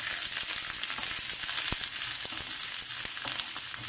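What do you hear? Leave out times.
Garlic sizzling gently in hot oil in a frying pan.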